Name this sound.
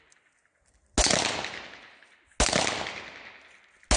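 pistol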